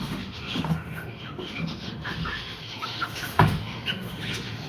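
Chickens clucking and chicks cheeping in short scattered calls, with a single sharp knock about three and a half seconds in.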